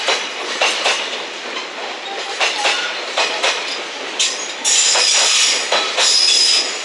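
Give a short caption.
Container flat wagons of a freight train rolling past, their wheels clacking in quick clusters over the rail joints.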